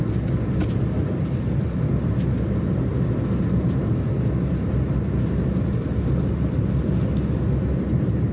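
Car driving at highway speed, heard from inside the cabin: a steady low rumble of engine and tyre noise.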